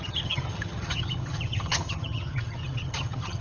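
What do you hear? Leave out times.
Ducklings and young chicks peeping in quick, continuous runs of short high calls, with a few sharp ticks now and then over a low steady rumble.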